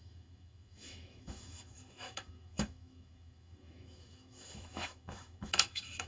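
Marking pen drawing a seam-allowance line on cotton fabric: short scratchy strokes, with a few sharp clicks about two and a half seconds in and near the end, over a faint steady low hum.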